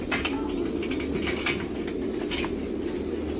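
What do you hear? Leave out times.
A large flock of caged pigeons cooing together as a dense, steady low drone.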